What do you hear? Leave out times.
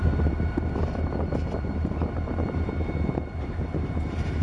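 CSX diesel-electric road-switcher locomotives running at low throttle in a slow yard move, a steady low engine rumble.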